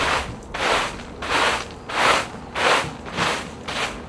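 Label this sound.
broom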